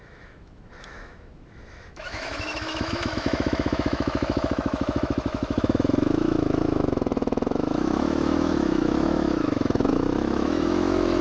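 Dirt bike engine picking up about two seconds in, its revs climbing quickly. It then runs loud under throttle, the pitch rising and falling, and eases off near the end.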